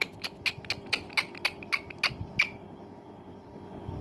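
A quick run of about a dozen short, sharp clicks, roughly four a second, that stops about two and a half seconds in.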